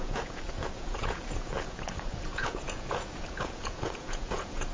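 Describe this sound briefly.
A person chewing and biting food close to the microphone, with many short crunches and clicks scattered throughout.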